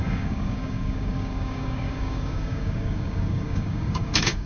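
A 1979 Dodge Lil Red Express's 360 V8 idling, heard from inside the cab as a steady low drone that is not loud. A brief clatter comes near the end.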